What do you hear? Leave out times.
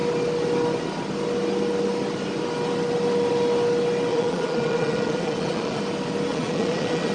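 Loud, steady machinery din of a tanker's engine room, with a constant hum holding a few fixed pitches.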